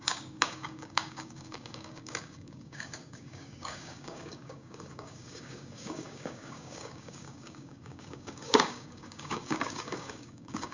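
Cardboard boxes and plastic-wrapped accessories handled and opened by hand: scattered light taps, scrapes and crinkles of packaging, with a louder knock about eight and a half seconds in.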